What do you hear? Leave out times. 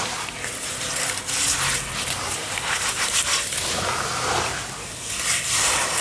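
Hands squeezing and stirring thick wet charcoal-sand slurry: irregular wet squelching and sloshing that swells and fades.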